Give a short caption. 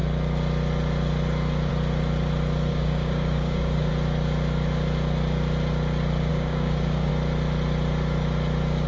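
Stick-welding arc burning steadily from an inverter welder, a constant hiss and crackle, over a steady engine hum.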